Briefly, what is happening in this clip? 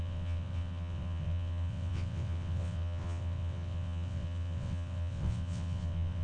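Steady low machinery drone of a ship's engines, with a few faint knocks scattered through it.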